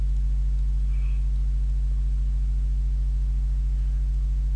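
Steady low electrical hum with a row of evenly spaced overtones, typical of mains hum picked up by the recording setup.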